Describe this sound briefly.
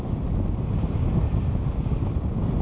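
Loud wind buffeting the microphone, a steady low rumble, with a few faint clicks here and there.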